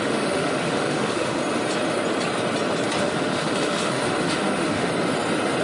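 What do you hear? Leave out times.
Fuluri, gram-flour fritters, deep-frying in a kadai of bubbling oil, making a steady sizzle.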